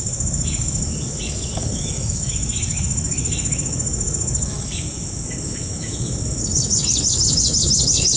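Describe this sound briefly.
Summer insects keep up a steady high buzzing and ticking, with scattered bird chirps.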